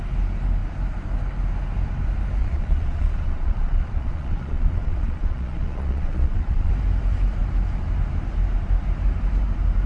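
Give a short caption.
Wind buffeting the microphone over water rushing past and the steady low rumble of a small boat under way.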